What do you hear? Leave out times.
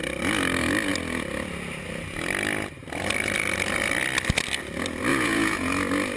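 Motocross bike engine heard from the rider's helmet camera, revving up and down as the throttle opens and shuts through corners and over jumps.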